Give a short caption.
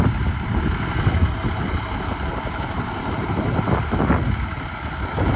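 A truck engine running steadily at idle.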